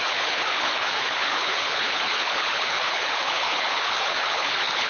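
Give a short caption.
Steady rushing of a flowing stream, an even wash of water noise that does not change.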